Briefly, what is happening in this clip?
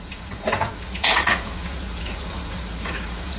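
Kitchen knife and utensils knocking on a cutting board while raw beef steak is cut and handled: a few short, sharp knocks and clicks.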